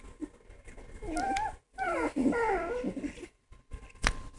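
Three-week-old European Basset Hound puppies whining and whimpering in a few short, wavering cries through the middle. A single sharp click comes near the end.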